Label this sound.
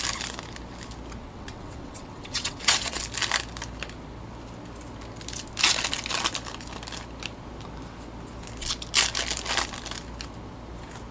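card pack wrapper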